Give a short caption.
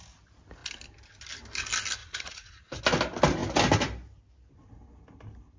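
LEGO pieces rattling and clicking in a clear plastic small-parts drawer as it is pulled out of its cabinet and handled.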